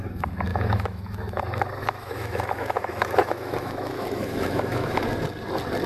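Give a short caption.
Snowmobile engine running with a steady low drone while the sled rides over snow, with frequent knocks and rattles throughout.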